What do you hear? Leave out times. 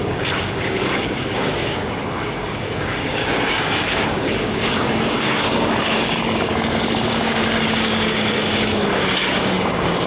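The Fokker Dr.I triplane's 1917 Oberursel rotary engine running as the plane flies past.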